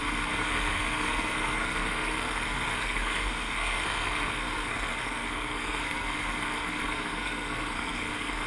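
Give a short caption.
Kawasaki KX500 dirt bike's 500 cc single-cylinder two-stroke engine running under way, heard from a helmet-mounted camera, with a steady rushing noise of wind and tyres on gravel.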